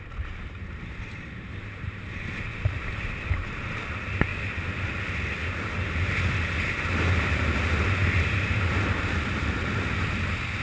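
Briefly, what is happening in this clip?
Wind rushing over a GoPro microphone on a speedflying pilot in fast flight, growing steadily louder as speed builds.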